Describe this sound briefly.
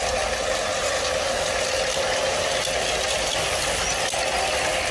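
G-scale model diesel locomotive running on garden track, its onboard sound system playing a steady diesel engine sound.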